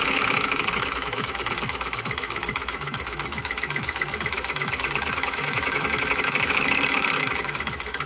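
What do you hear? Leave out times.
Homemade single-cylinder solenoid engine with a mechanical switch, running fast after being sped up: a rapid, even clatter of the solenoid and its linkage. The clatter swells louder several times.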